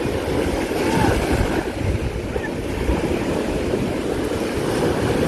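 Wind buffeting the microphone, with small waves washing onto a sandy lake shore.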